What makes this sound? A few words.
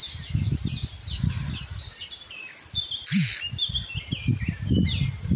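birds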